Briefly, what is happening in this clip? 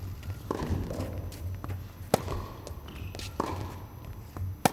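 Tennis rally: sharp pops of racket strikes on a tennis ball.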